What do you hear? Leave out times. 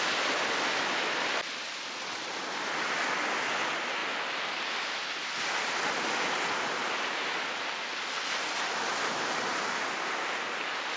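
Sea surf breaking and washing up a sandy beach, swelling and ebbing with each wave.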